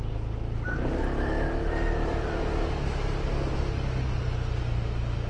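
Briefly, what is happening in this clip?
Motorcycle under way, its engine and wind on the microphone making a steady low rumble, with snatches of muffled voice over it.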